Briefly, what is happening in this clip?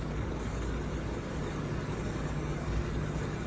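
B-17's four Wright R-1820 Cyclone radial engines droning steadily in cruise, heard from inside the fuselage, with a deep hum under a broad rush of air and airframe noise.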